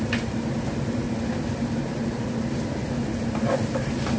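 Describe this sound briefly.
Carrot slices and garlic sizzling in oil in a nonstick frying pan, steady throughout, with a few brief taps and scrapes of a wooden spatula against the pan. A steady low hum runs underneath.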